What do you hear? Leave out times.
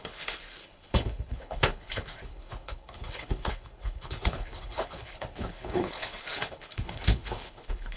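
Hands opening a sealed trading card box: plastic shrink wrap crinkling, the cardboard flap pulled open and packs rustling, with scattered taps and knocks.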